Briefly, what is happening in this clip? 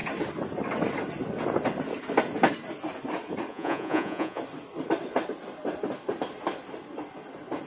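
Sir Syed Express passenger train running along the track, its wheels clattering over rail joints in a quick, irregular run of clicks over a steady rushing noise, heard from aboard; the clatter slowly grows quieter.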